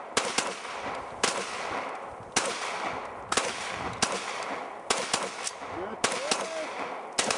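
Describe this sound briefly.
Rapid, irregular gunfire from several shooters firing at once with AR-15 rifles and handguns. The shots overlap and each trails off in a short echo.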